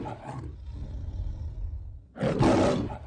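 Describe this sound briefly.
Lion roaring in the MGM studio logo.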